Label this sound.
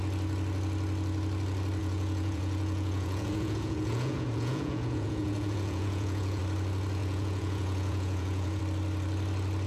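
V8 engine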